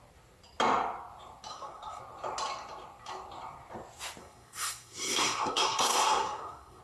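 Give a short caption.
Metal clinks, knocks and scraping as M12 Allen-head bolts are fitted and turned with a 3/8 Allen tool to fasten a steering arm to a spindle. The sounds come in a few short bursts.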